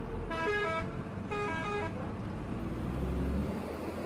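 Vehicle horn sounded twice in quick succession, each blast a short run of changing notes, over the steady engine and road rumble of a moving vehicle.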